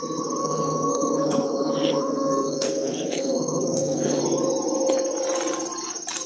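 Insects trilling steadily in a high, fast-pulsing drone. Under it a low hum swells and then fades out about five and a half seconds in, with a few faint clicks scattered through.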